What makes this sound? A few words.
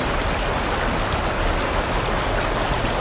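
rushing water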